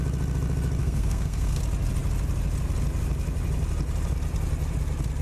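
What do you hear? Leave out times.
Harley-Davidson Shovelhead FLH's V-twin running steadily under way.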